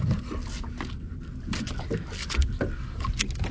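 Irregular scrapes, clicks and knocks of hands working a hook out of a snapper's mouth on a plastic cooler lid, over a steady low rumble.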